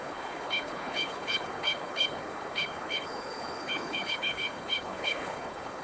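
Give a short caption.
Two-barred crossbills calling: short nasal notes, each with several harmonics, given in quick runs of two to six with pauses between, over a steady background hiss.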